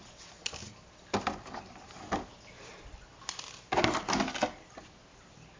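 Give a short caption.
Irregular clicks and light knocks of hard plastic and metal as a Traxxas T-Maxx 3.3 RC truck is handled and its body shell is taken off.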